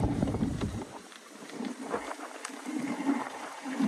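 Dog sled running downhill over snow. Wind rumbles on the microphone for about the first second, then gives way to a softer, uneven swishing.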